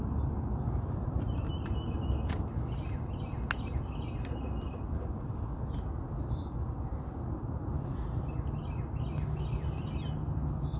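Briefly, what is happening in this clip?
Outdoor ambience.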